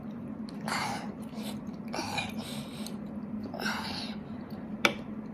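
Toddler eating soup from a ceramic mug with a spoon: three short breathy sounds from his mouth and nose, then a single sharp clink of the metal spoon against the mug about five seconds in, over a steady low hum.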